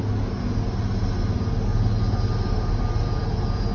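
Airbus A320neo jet engines running at low taxi thrust as the airliner turns on the runway: a steady low rumble with a faint high whine.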